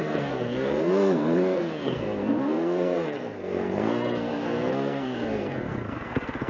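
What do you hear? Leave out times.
KTM 350 EXC-F's single-cylinder four-stroke engine working hard in deep snow.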